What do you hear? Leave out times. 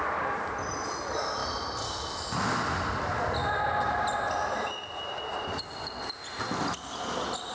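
Volleyball play in a sports hall: sharp ball hits and short high squeaks, over players' and spectators' voices and shouts echoing in the hall.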